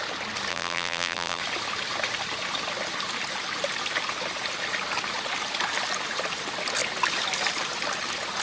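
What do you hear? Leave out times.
Water trickling steadily into a small rocky pool, with occasional splashes and drips as hands scoop and pour water.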